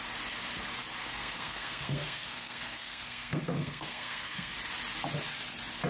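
Bell peppers, onion and seafood sizzling steadily in a hot frying pan as they are stir-fried with a wooden spatula and tossed. A few dull knocks of spatula and pan come about two seconds in, near the middle and near the end.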